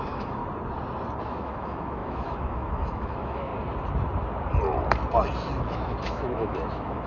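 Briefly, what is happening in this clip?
Distant, unintelligible children's voices over steady outdoor background noise.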